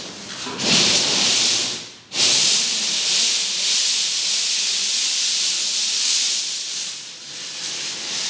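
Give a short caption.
Rain falling in a steady, loud hiss.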